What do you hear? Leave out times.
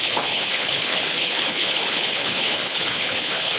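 Chilli chicken and vegetables sizzling in a wok over a high gas flame: a loud, steady hiss, with the metal spatula now and then scraping against the wok.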